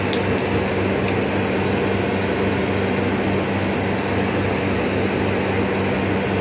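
Oil sizzling steadily in a frying pan around banana fritters, with a few faint pops and a low steady hum underneath.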